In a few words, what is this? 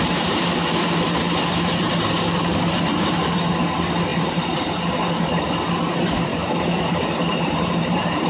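paper machine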